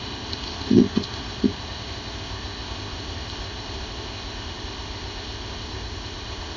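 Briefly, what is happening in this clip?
Hard drive powering up.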